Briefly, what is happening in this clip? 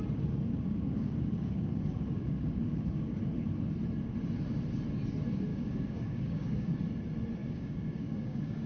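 Inside a Bombardier Class 345 electric train running into an underground station and slowing: a steady low rumble with a faint steady whine above it, gradually getting quieter.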